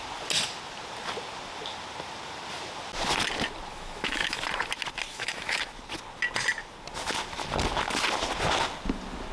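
Heavy canvas of a Polish lavvu tent being unrolled and shaken out on dry leaf litter: crisp rustling, flapping and a few dull thumps, busiest from about three seconds in. Before that, a few scattered steps and crackles in dry leaves.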